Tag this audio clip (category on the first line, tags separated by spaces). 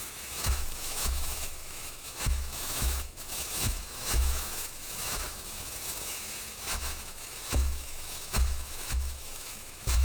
Sound effects > Objects / House appliances
bag Blue-brand Blue-Snowball element foley movement plastic tumble wind